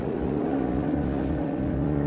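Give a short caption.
Corvette C5's 5.7-litre V8 heard from inside the cabin, pulling hard on track. The engine note climbs under acceleration and drops sharply several times at gear changes and lifts.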